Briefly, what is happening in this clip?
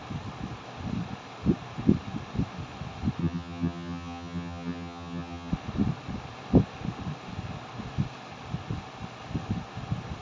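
Soft, irregular low thumps and rubbing, the handling noise of a phone microphone held against the body, over a steady faint hiss.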